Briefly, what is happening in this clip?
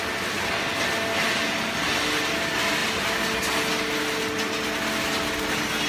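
A 100-ton hydraulic waste-paper baler running, with steady machinery noise from its drive.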